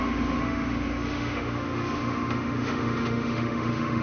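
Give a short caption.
Steady low machine hum made of several pitched tones, one of them pulsing slowly, with a few faint clicks over it.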